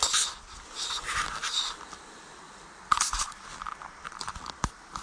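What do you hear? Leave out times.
Footsteps shuffling and crunching in dry fallen leaves, with irregular rustling and a few sharp clicks.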